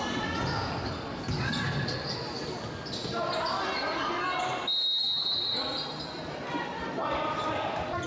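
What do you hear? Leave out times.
Basketball game in an echoing gym: the ball bouncing on the hardwood, sneakers squeaking, and players and spectators calling out.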